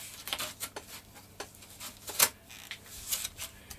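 Masking tape being pulled off its roll and pressed onto a wing: a string of short crackles and taps, the sharpest about two seconds in.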